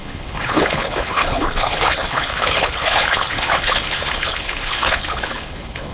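Wild boar splashing through shallow pond water: a quick, irregular run of splashes that starts about half a second in and thins out near the end.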